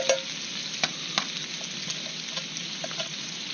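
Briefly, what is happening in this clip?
Sausage, bacon, onions and garlic sizzling steadily in hot grease in a small metal camp pan, with scattered clicks and scrapes of a utensil against the metal as it is stirred.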